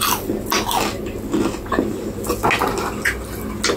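Close-miked chewing of curly fries: faint, irregular crunches and mouth sounds, about a dozen short ones, the loudest about half a second in and again near the middle.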